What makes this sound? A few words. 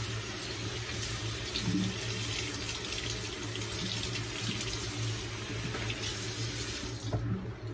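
water tap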